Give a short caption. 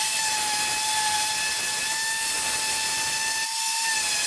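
A hand-held random orbital sander sands a hickory handle.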